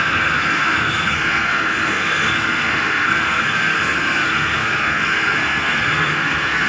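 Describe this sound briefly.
Spiral boiling machine for meatballs running, its perforated spiral auger turning through the cooking tank. It makes a steady, even machine noise with no rhythm or change in level.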